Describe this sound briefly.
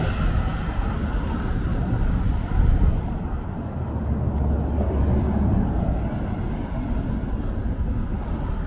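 Road traffic running steadily along a multi-lane city street.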